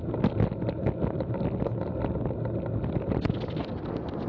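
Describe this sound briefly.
Mountain bike rolling fast over a rough, stony dirt track: a continuous tyre rumble and rattle, with frequent sharp clicks and knocks from stones under the tyres and the bike's parts jolting.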